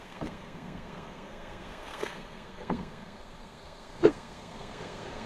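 Steady rush of river water with three short sharp knocks against a boat, the loudest about three and a half seconds in.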